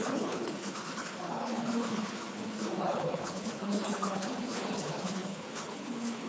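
Red coloured pencil scratching on sketchbook paper in repeated short strokes while sketching the outline of a figure.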